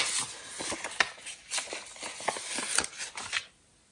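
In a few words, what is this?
paper rustling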